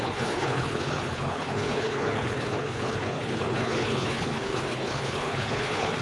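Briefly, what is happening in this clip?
A field of dirt-track crate late model race cars running laps, their V8 engines making a steady, dense drone whose pitch wavers up and down as the cars go around the oval.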